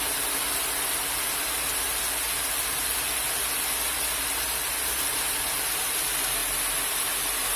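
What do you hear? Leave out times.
Mushrooms and mixed vegetables sizzling steadily as they sauté in butter in a wok, an even hiss.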